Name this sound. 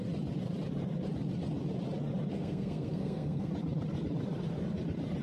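train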